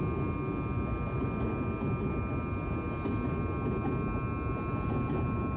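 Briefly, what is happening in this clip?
Meitetsu 2000 series μSKY train pulling away.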